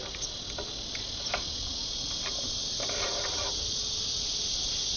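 Steady high-pitched hiss, growing slightly louder, with scattered light ticks and a brief rattle as baler twine is threaded by hand through the metal guides and eyelets of a silage round baler's twine-tying mechanism.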